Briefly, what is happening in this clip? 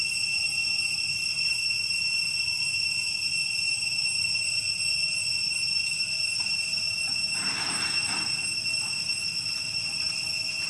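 Steady, high-pitched insect drone, typical of cicadas, holding one unbroken whistling pitch.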